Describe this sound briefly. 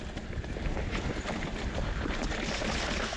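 Mountain bike riding down a loose, rocky dirt trail: wind buffeting the microphone and tyres crunching over loose dirt, with frequent sharp clatters as the bike hits bumps.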